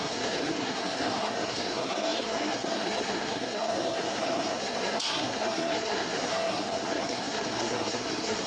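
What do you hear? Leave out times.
Steady noise aboard a ferry under way.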